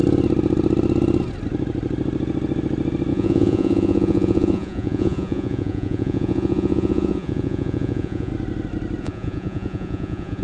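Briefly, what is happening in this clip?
Suzuki V-Strom 1000's 90-degree V-twin running through an LCI twin-end carbon exhaust.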